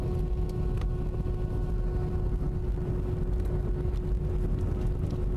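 Cabin noise of an Airbus A320 taxiing: a steady low rumble of the jet engines and the moving airframe, with a steady hum over it.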